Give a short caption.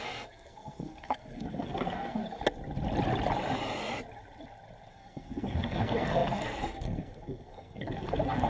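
Scuba diver's regulator breathing underwater.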